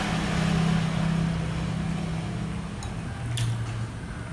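A steady low mechanical hum in a small room, louder in the first couple of seconds, with quiet chewing of a mouthful of food and a couple of faint clicks of a metal spoon against a ceramic bowl about three seconds in.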